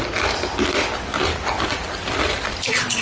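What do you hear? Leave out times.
Close-up chewing and mouth sounds of a man eating rice and side dishes by hand, with scattered small crunchy clicks.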